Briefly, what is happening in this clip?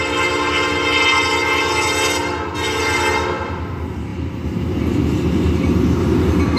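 Diesel freight locomotive's air horn sounding several long blasts at a grade crossing, with the low rumble of the train between blasts.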